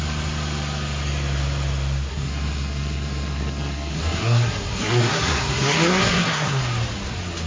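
Turbocharged Lexus IS300's 2JZ-GE straight-six running at a steady idle, with a few quick revs up and back down about halfway through before it settles back to idle.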